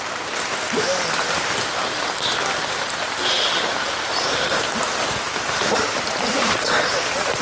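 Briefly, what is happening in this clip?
Heavy rain falling steadily: an even patter with many sharp individual drop ticks.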